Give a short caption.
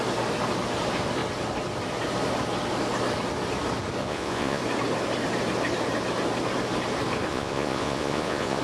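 Steady low hum with a continuous rushing, bubbling noise from the tank's aeration: an air pump driving the sponge filter in a fish-fry rearing tank.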